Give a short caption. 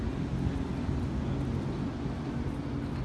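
A road vehicle's engine running steadily nearby, a low hum under a haze of traffic noise.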